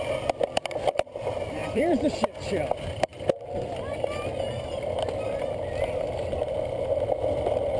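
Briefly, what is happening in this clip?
Riding noise picked up by a handlebar-mounted camera on a cyclocross bike rolling over grass in a pack: a steady rushing of wind and tyres with scattered rattles and clicks from the bike, and voices shouting over it.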